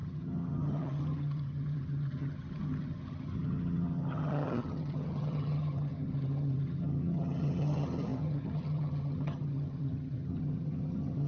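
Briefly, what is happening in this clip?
1996 Mazda Miata's four-cylinder engine through a decatted, hand-made stainless cat-back exhaust with a racing muffler, revving up and dropping back again and again, with sharp pops at several of the peaks.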